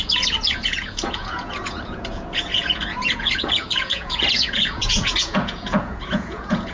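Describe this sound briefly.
A flock of budgerigars chattering and chirping continuously.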